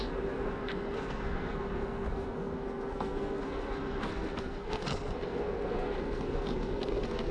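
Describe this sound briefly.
Scooter riding along at a steady speed.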